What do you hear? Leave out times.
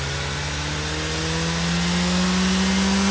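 A car held at high revs in a burnout, its drive wheels spinning and smoking the tyres: the engine note climbs slowly over a loud hiss.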